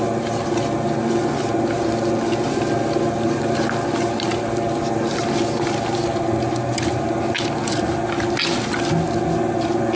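Electric dough mixer running steadily at lowered speed, kneading soft, well-developed dough as olive oil is worked in, with a squishing of wet dough in the steel bowl. A few sharp knocks stand out, the loudest at about seven and a half and eight and a half seconds in.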